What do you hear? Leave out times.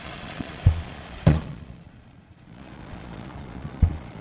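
Fireworks exploding.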